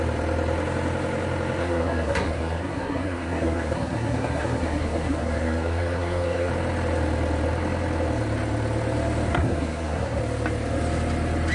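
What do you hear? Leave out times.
Kato crawler excavator's diesel engine running steadily and loud.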